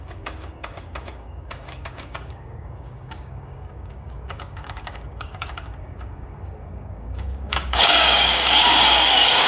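Trigger switch of a Milwaukee portable bandsaw clicking many times without the motor starting, then about eight seconds in the motor starts and runs loudly. The bad power switch only works intermittently.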